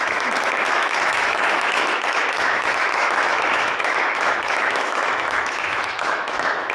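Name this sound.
audience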